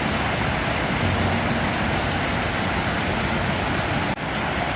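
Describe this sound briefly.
Steady rush of flowing water from a mountain stream.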